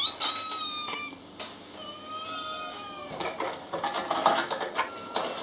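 Kittens meowing: a string of high-pitched mews, each about half a second to a second long, several of them overlapping.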